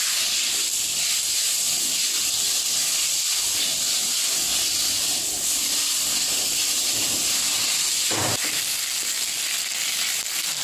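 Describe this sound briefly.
Slices of pork fat sizzling in a hot iron wok as their lard renders out, stirred with a wooden spatula.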